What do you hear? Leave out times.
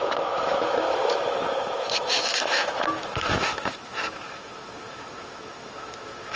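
Close handling noise from plastic containers and tubing: a few scattered clicks.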